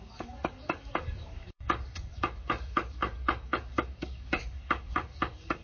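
A cleaver chopping on a round wooden chopping board in quick, even strokes, about four a second. The sound cuts out briefly about one and a half seconds in, and the strokes after it are louder.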